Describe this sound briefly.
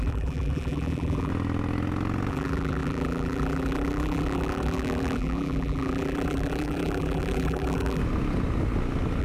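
Harley-Davidson Sportster XL1200's air-cooled 1200 cc V-twin accelerating hard onto the freeway, its pitch climbing through the gears.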